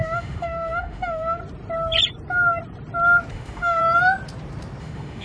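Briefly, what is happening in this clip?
Pet budgerigars calling.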